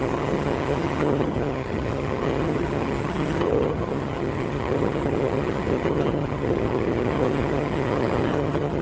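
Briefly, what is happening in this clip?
Gakunan Railway 7000-series single-car electric train running along the line, heard from the cab: steady running noise with a low hum, and the wheels clicking now and then over rail joints.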